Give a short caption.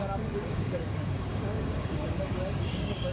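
Busy roadside traffic noise: an engine idling with a steady low hum, vehicle horns honking, and indistinct voices of people standing around.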